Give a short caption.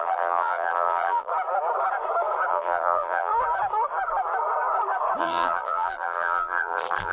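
A large flock of geese honking continuously in a dense chorus.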